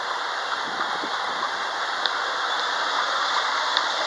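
Regional passenger coaches rolling slowly along the track as the train departs, a steady hiss and rumble of wheels on rails with a couple of brief high wheel squeaks.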